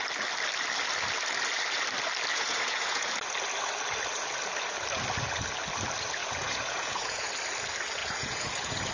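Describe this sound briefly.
Hot-spring water running and trickling over travertine terraces: a steady, quiet rush of flowing water that shifts in tone a few times.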